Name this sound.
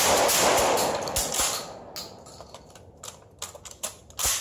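shotgun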